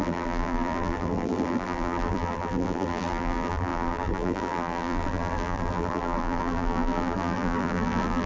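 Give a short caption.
Steady road and engine noise of a car driving.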